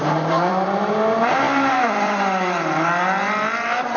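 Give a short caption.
Alpine A110 rally car's four-cylinder engine revved hard and lifted off again and again through a tight slalom.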